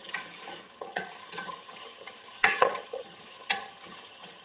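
Wooden spoon stirring diced potatoes through an onion, garlic and chili base frying in oil in a metal pot. A steady sizzle runs under scrapes and sharp knocks of the spoon against the pot, the loudest a quick pair about two and a half seconds in and another a second later.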